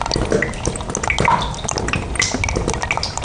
Montagnole, France - Small stream
A very small stream is flowing into the underground cement mine.
5 June, 16:30